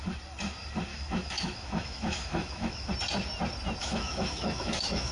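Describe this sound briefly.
Narrow-gauge steam locomotive, a 1953 Bagnall, drifting slowly closer with steam hissing.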